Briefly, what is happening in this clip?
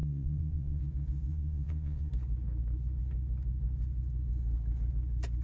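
The 6.8-litre V10 of a 2002 Ford Excursion running at low speed, heard from inside the cab, sounding like absolute garbage: one cylinder is misfiring from a failed ignition coil, so it runs on nine.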